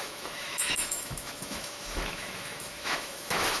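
A dog being moved aside as it shifts about, with a few scattered clicks and knocks around a second in and again near the end.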